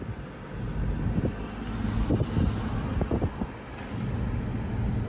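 Car running at low speed, heard from inside the cabin: a steady low engine and tyre rumble with a hiss of road and wind noise, and a few short knocks around the middle.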